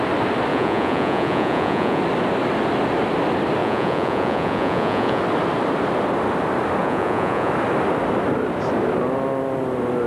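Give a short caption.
Ocean surf breaking on the beach: a steady wash of noise.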